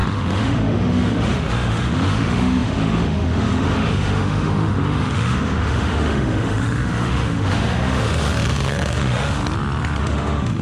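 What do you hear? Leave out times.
Several quad bike (ATV) engines running and revving as they circle on a dirt field, their pitch rising and falling.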